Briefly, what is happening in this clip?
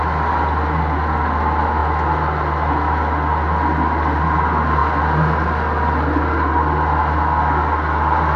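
A 75 hp outboard motor running steadily at cruising speed, the boat under way with its wake churning behind.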